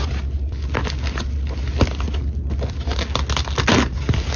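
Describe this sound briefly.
Plastic snack wrappers and packaging crinkling and rustling as they are handled and set down, in irregular crackles with scattered light taps.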